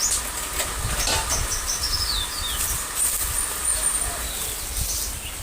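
Plastic fruiting bags of oyster mushroom spawn crinkling and clicking as they are packed upright into a drum. A few short bird chirps sound over it, including a falling run of chirps about halfway in.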